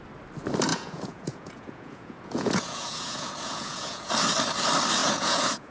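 Crunching and scraping on snow over lake ice, with two sharp knocks, then a steady scraping hiss that grows louder for about a second and a half before stopping.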